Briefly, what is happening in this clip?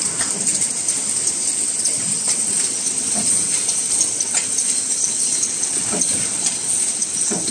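Automatic three-piece gallon can body production line running: a steady high hiss with an irregular clatter of clicks and metallic knocks from the tooling and conveyors moving tinplate can bodies.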